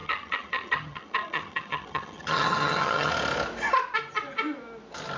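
A man and a woman laughing hard together in rapid, breathy bursts. A bit over one and a half seconds in, one long raspy, wheezing sound lasts about a second before the laughter picks up again.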